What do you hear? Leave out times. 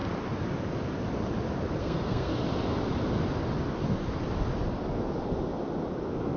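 Ocean surf breaking and foamy wash running up the sand around the feet, with wind on the microphone.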